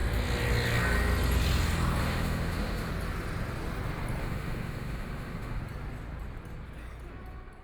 Trumpet, Riding a bicycle bells do recycle, The crowd, Bicycle brake sound, Traffic Sound, Binaural recording, Zoom H6+ Soundman OKM II